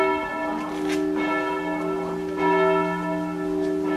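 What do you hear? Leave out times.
Church bells ringing.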